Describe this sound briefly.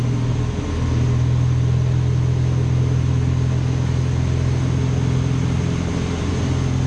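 Piper Pawnee tow plane's piston engine and propeller, heard from inside the cockpit.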